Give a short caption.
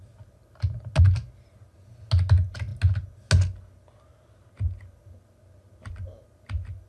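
Computer keyboard typing: irregular keystrokes in short clusters, each with a dull low thump, over a faint steady hum.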